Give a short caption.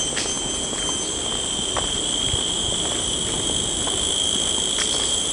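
Insects in the trees droning steadily, a continuous high-pitched buzz at two pitches.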